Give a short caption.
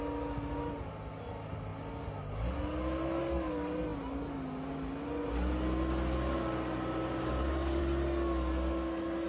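Caterpillar 248 skid steer's diesel engine starting just after two short high beeps and idling.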